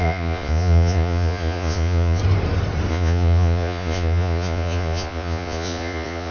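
A plastic spoon scraping and clicking lightly in a plastic food box while someone eats fried rice, over a steady low hum.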